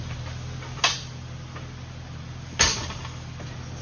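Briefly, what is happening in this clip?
Kubota KX057 mini excavator's diesel engine running steadily while its grapple grips and crushes a fiberglass boat hull.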